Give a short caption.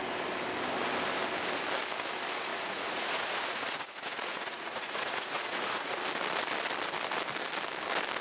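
MAN Lions City Hybrid bus heard from inside as it manoeuvres on electric drive.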